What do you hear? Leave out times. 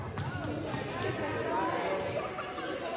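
Indistinct chatter of several adults and small children talking over one another, echoing in a large gymnasium.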